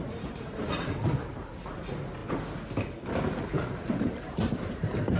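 Irregular knocks and clatter of mixed second-hand goods being handled and shifted in a large plastic bin, the strongest knocks about a second in and near the end.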